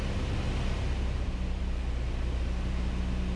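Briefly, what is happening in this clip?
Piper Cherokee PA-28-180's four-cylinder Lycoming engine and propeller droning steadily, heard inside the cockpit during approach.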